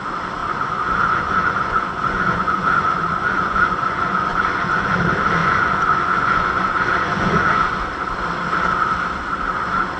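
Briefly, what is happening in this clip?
A Fanatic Ultra Cat longboard windsurfer sailing: water rushing along the board, with wind on the microphone and a steady high hum.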